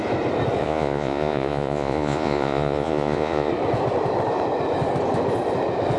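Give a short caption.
Steam-hauled train of the LMS Princess Coronation class Pacific 6233 Duchess of Sutherland.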